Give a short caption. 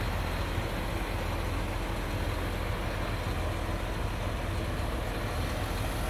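Large truck diesel engine, the MAN TGA 33.480's straight-six, idling steadily with a low rumble.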